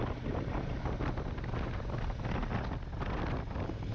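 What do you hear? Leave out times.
KTM 1190 Adventure's V-twin engine running at road speed, with wind rushing over the microphone.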